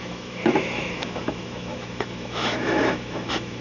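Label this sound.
clicks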